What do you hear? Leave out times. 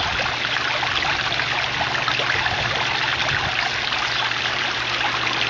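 Garden pond fountain spraying and water trickling over a small stacked-stone waterfall: a steady splashing, babbling water sound.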